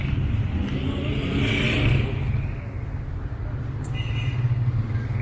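City street traffic: motor vehicle engines running with a steady low hum, and a vehicle rushing past about one and a half seconds in.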